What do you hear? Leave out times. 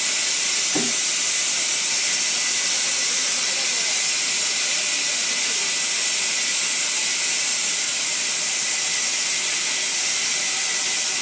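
Sawmill band saw cutting lengthwise through a sal log: a loud, steady, high hiss that runs on unbroken.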